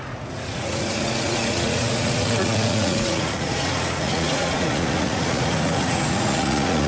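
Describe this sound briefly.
Longtail boat engine running, its pitch rising and falling.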